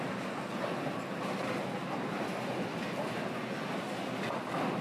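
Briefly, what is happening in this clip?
Bowling alley din: bowling balls rolling down wooden lanes and pins clattering across the house, a steady rumble with scattered sharp knocks.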